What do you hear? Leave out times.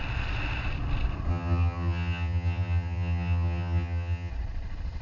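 2001 BMW F650GS Dakar's single-cylinder engine running steadily under way, under a constant rush of wind noise.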